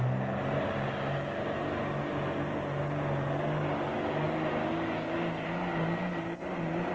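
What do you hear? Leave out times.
Diesel super farm class pulling tractor running hard under load as it drags a weight sled, its engine pitch wavering up and down.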